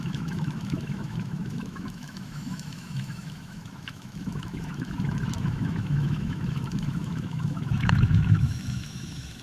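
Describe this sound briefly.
Scuba diver breathing underwater through a regulator.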